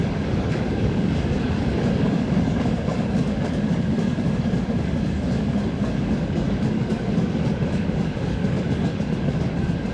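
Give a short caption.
Wagons of a long mixed freight train rolling past: a steady, loud rumble with a fast, continuous clatter of wheels on the rails.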